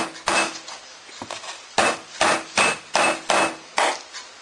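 Wooden rolling pin beating a block of butter on a wooden worktop, softening it for the fat layer of puff pastry: about eight blows, two at the start, then a pause of about a second, then six at a steady pace.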